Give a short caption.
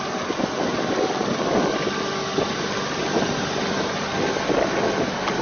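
Tractor engine running as it pulls a Kobashi drive harrow puddling a flooded rice paddy, growing louder as it approaches.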